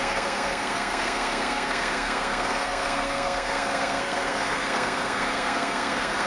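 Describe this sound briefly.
Case 2090 tractor's six-cylinder diesel engine running steadily under load at road speed in top power-shift gear, heard from inside the cab.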